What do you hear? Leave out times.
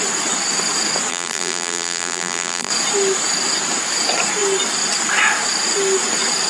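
Evening insects chirring: a steady high buzz and a pulsing trill.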